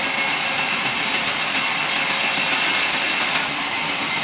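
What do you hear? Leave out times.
Large vertical band sawmill running and sawing a log into slats.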